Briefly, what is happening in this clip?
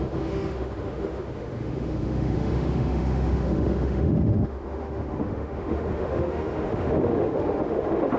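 Vehicle on the move: engine and road noise.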